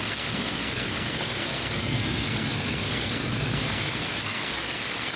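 Heavy rain pouring steadily, with a low rumble of thunder swelling and fading through the middle.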